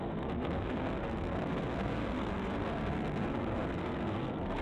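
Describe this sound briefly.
Steady loud rush of wind and track roar from the front row of a B&M inverted roller coaster train running at speed through its inversions.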